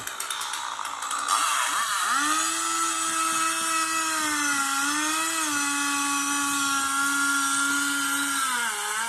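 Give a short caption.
A machine's motor or engine running with a steady whine.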